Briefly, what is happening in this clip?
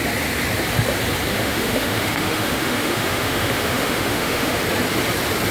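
Fountain jets splashing steadily into a pool, an even rush of falling water.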